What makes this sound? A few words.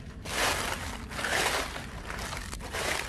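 footsteps on leaves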